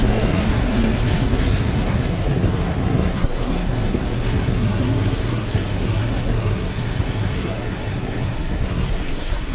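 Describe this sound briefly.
Steady low engine rumble and road noise of a vehicle moving in traffic.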